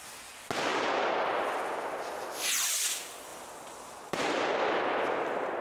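Old Rocket Sprinter firework rockets going off. There is a sharp bang less than a second in and another about four seconds in, each followed by a loud noise that fades over about two seconds. Between the bangs comes a brief high rushing whoosh as the next rocket climbs.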